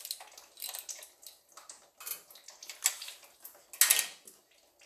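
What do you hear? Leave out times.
Irregular light metallic clicks and clinks as a ratchet and hand work at the steel oil pan of a Corvette C3 automatic transmission, which is being loosened to drain the fluid.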